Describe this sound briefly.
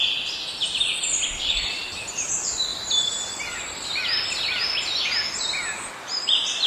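Small birds chirping and singing throughout.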